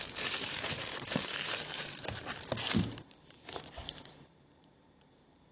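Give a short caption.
Clear plastic wrapping crinkling and rustling as it is crumpled in the hands, with sharp crackles.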